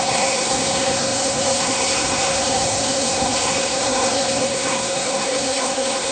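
CNC machining centre milling an aluminium cylinder head with coolant: a steady hiss of spray and cutting, with a steady spindle tone underneath.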